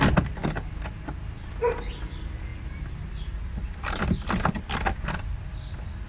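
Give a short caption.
Irregular metallic clicks and clinks of a hand tool working on fittings in a car's engine bay, coming in clusters of quick taps.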